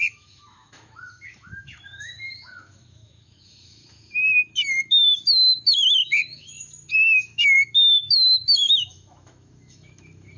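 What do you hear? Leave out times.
Male oriental magpie-robin singing.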